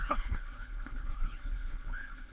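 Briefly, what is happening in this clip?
Indistinct voices of people calling out, over a steady low rumble of wind and handling on a body-worn action camera.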